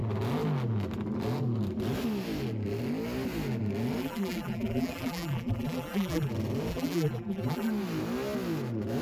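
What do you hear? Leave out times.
Classic MV Agusta racing motorcycle engine revved hard while stationary. Repeated throttle blips rise and fall.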